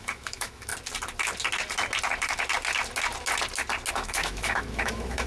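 A small group clapping: scattered, uneven claps that thicken a second or two in and thin out again. A low rumble comes in near the end.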